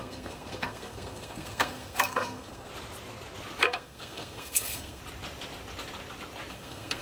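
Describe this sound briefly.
Scattered clicks and small metallic knocks of hands and pliers working hose clamps and fuel-line fittings back onto a mower engine, over a steady background hiss.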